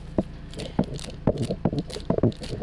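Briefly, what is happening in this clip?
Hay and net wrap being pulled by hand off a clover-grass silage bale.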